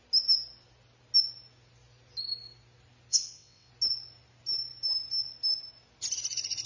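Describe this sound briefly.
Caged male van Hasselt's sunbird (purple-throated sunbird, the 'konin' or kolibri ninja) singing.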